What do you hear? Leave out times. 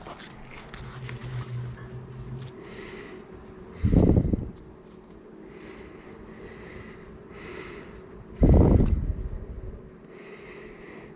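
Adhesive vinyl and its backing sheet being handled and pressed onto a clear acrylic cutout by hand: irregular scraping, crackling and clicking of film and paper under the fingers.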